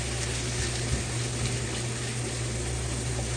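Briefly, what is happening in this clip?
Butter melting and sizzling with ground chicken in a metal wok, stirred with a wooden spatula.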